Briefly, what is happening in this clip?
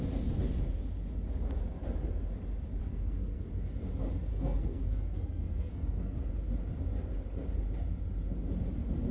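Vande Bharat Express electric train set running at speed, heard from on board.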